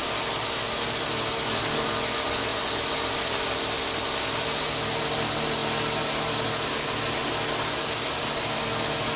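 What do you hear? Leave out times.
Multirotor drone's electric motors and propellers whining steadily with a high-pitched hum.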